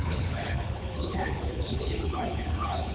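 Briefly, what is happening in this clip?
A basketball dribbling on a hardwood gym floor.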